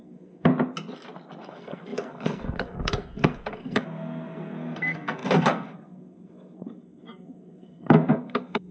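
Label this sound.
microwave oven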